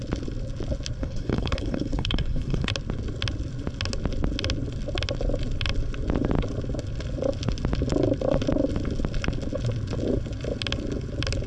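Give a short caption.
Underwater sound through a camera's waterproof housing over a coral reef: a steady, muffled low rumble of water with irregular sharp clicks, sometimes several in quick succession.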